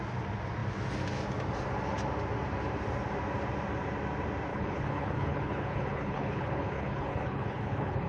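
Engine and road noise of a moving car, heard from inside the cabin: a steady hum.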